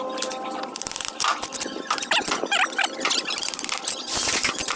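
Steel bricklaying trowel scraping mortar and tapping on clay bricks, with a quick run of sharp taps about a second in. Short high chirps sound between the taps.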